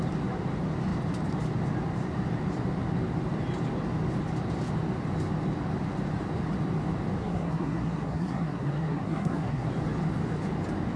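Steady low rumble of an Airbus A320's jet engines at low power, heard from inside the passenger cabin.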